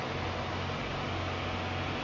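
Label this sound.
car engine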